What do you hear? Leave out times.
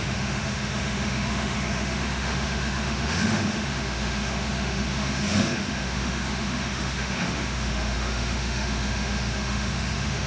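Lifted off-road truck's engine running at low revs as it crawls over a rocky creek bed, with a few brief revs.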